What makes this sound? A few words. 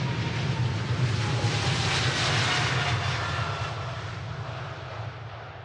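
jet airliner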